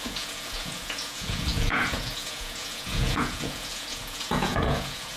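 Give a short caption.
Chicken frying in a pan with a steady sizzle, and a kitchen knife cutting through a lemon onto a wooden chopping board in four sharp knocks.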